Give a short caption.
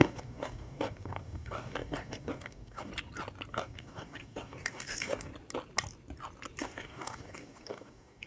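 Close-miked eating of pani puri: the crisp fried puri shell crunches and crackles under biting and chewing, mixed with wet mouth sounds.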